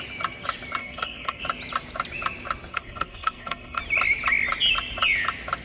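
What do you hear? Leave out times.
A clock ticking steadily and evenly, the timer's background sound.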